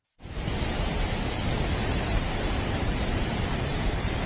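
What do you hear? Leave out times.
Floodwater rushing through a river or spillway.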